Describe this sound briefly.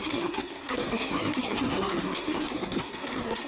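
An F.M. Watkins 4 HP stationary gas engine running. It makes a steady, rapid mechanical clatter, with short low knocks recurring throughout.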